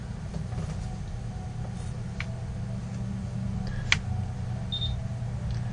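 Steady low hum with a few faint clicks, the loudest about four seconds in, and a brief high beep about five seconds in.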